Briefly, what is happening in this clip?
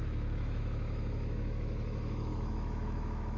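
Diesel farm tractor engine running steadily at close range, a loud, even low hum that holds without change.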